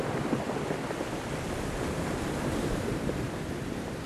Mogán, Gran Canaria, waves on stones
Las Palmas, Spain, 30 January 2017